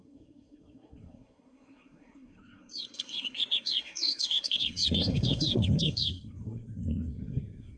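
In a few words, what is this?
white-eye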